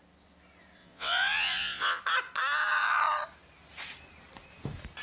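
A man bursts into loud, hearty laughter about a second in, in two long bursts with a short break, then it dies down with a couple of low knocks near the end.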